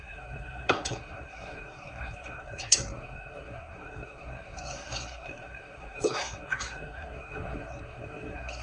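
Water being ladled from a pot into glass canning jars of rice: short splashes and drips, with a few sharp clinks, over a steady faint hum.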